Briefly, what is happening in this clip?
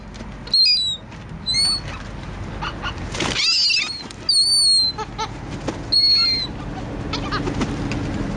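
A flock of gulls calling again and again in short, high, bending squeals, many overlapping, with wings flapping close by as they hover.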